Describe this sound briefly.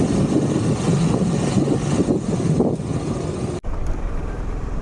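Moving-vehicle travel noise: rushing, buffeting wind and road noise on the microphone.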